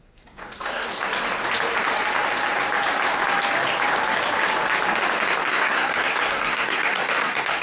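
Audience applauding, beginning about half a second in and quickly building to a steady clatter of claps, with one pair of hands clapping close by.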